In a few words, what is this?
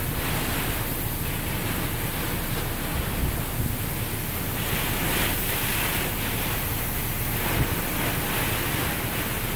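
wind and rain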